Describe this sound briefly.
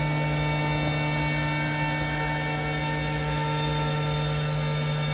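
Syil X7 CNC mill's spindle running, with an end mill cutting a round metal workpiece: a steady machine whine made of several held tones over a low hum.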